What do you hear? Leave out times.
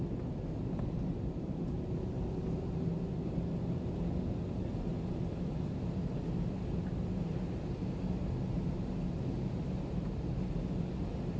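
Cabin noise of an Airbus A320-214 taxiing, heard from a window seat over the wing: the steady low hum of its CFM56 engines at taxi power.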